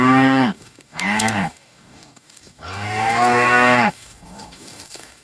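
A cow mooing three times: a call about a second long, a short one, then a longer one about two and a half seconds in. It is a mother cow calling while her newborn calf is handled.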